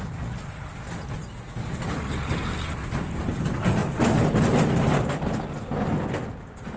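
A motor vehicle passing by: a low rumble that swells to its loudest about four and a half seconds in, then fades away.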